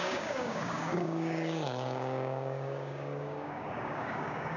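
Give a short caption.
Performance cars accelerating hard out of a car meet over a steady din of running engines.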